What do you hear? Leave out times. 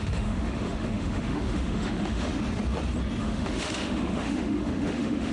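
Passenger train running at speed, heard from inside the carriage.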